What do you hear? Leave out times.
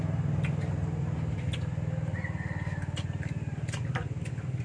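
Eating sounds from mango being bitten and chewed, irregular crisp clicks over a steady low hum.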